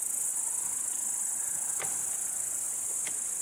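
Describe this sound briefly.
Insects in meadow grass chirring in a steady, high-pitched drone, with a few faint clicks and low thumps scattered through it.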